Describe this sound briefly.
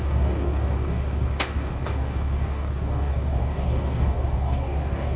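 Newly installed Goodman split-system AC condenser running with a steady low hum, with a few sharp clicks from handling on the unit's top panel.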